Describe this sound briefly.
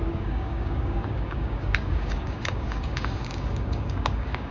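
Photocards in plastic sleeves being slid into a binder's clear pocket pages: light plastic rustling with a dozen or so short, sharp clicks and taps scattered through.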